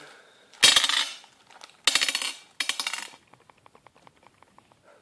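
Small metal parts of an airsoft impact grenade (tubes and a washer) clattering onto a glass tabletop. The loudest clatter comes about a second in, more rattling follows around two and three seconds in, and then light ticks as the pieces are moved about.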